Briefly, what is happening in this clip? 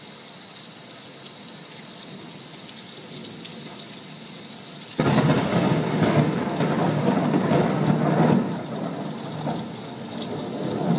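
Steady heavy rain.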